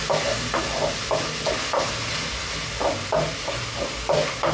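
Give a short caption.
Chopped onion sizzling as it is sautéed in butter and olive oil in an aluminium saucepan, softening until it wilts.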